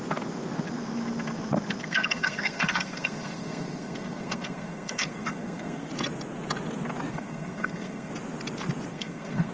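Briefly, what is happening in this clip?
Scattered light clicks, taps and metal rattles of an e-bike and a metal-framed kayak trailer being handled.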